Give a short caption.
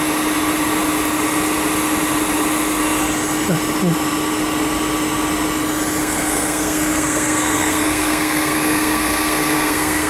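Hot air rework station blowing steadily with a constant hum, used to desolder MOSFETs and other small parts from a laptop motherboard.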